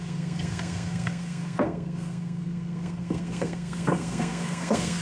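Whiteboards being handled and set in place: two sharp knocks about three seconds apart with a few lighter taps and rubs between, over a steady low hum.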